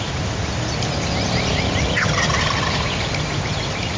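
Wild turkey gobbler gobbling once, a fast rattling run of notes that peaks about two seconds in.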